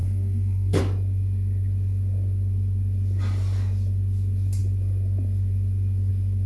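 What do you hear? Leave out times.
A steady, loud low hum that does not change, with a few faint clicks over it.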